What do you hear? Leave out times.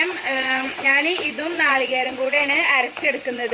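A woman speaking, with a faint sizzle of onion-tomato masala frying in the pan underneath.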